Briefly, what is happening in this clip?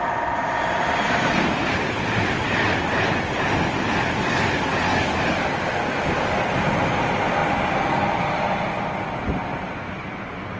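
A train passing.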